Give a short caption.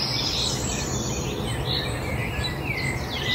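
Dawn chorus of many songbirds chirping and singing over a steady low background rumble.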